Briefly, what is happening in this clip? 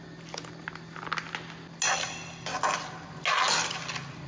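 A utensil stirring and scraping in a metal cooking pot of seafood and vegetables, with sharp clinks and knocks against the pot in quick runs.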